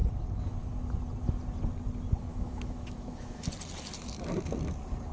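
Wind buffeting the microphone on a fishing boat over a steady low motor hum, which stops about three seconds in.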